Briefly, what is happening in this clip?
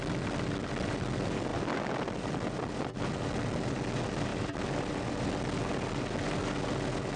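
Helicopter in flight heard from inside the doorless cabin: a steady engine and rotor drone under heavy wind rush on the microphone.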